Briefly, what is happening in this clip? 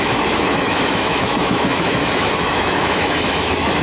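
Indian Railways Garib Rath express, hauled by a WAP-1 electric locomotive, passing through at speed.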